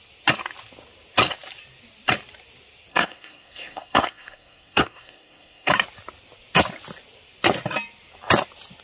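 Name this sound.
chopping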